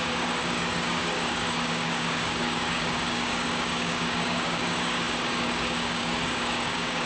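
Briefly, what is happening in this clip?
Crepe TFO (two-for-one) yarn twisting machine running at speed, its many spindles making a steady dense whir with a low, even hum underneath.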